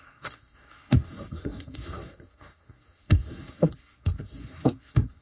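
A series of about ten short, irregular soft thumps and knocks, with a longer rustle near the start. These are crafting materials (lace, paper, stamp) being handled and pressed on a tabletop.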